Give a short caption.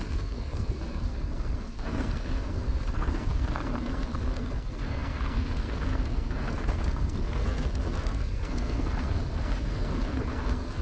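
Mountain bike rolling down a dry dirt and gravel trail: tyres rumbling over the dirt, with many small rattles and knocks from the bike over bumps and wind buffeting the microphone.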